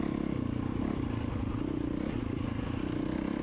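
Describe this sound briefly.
Yamaha dirt bike engine running close up while riding a dirt trail, its pitch rising and falling with the throttle.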